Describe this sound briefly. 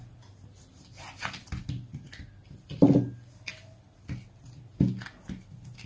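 Knife cutting soft dough into small pieces, its blade tapping the board at irregular moments, with hands setting the dough pieces down and pressing them.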